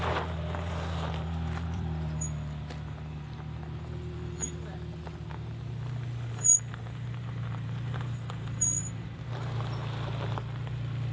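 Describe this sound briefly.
McLaren 720S twin-turbo V8 running at idle and low revs as the car rolls off slowly, a steady low engine note with no hard acceleration.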